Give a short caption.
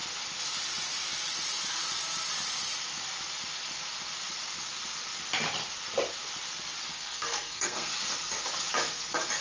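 Vegetables sizzling in hot oil and ghee in a metal kadai, a steady hiss.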